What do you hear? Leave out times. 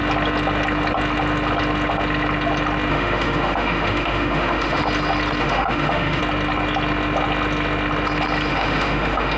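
Aquarium filter running: a steady low hum under trickling water.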